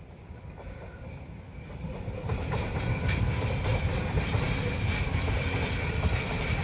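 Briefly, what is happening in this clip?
A passenger train running on rails.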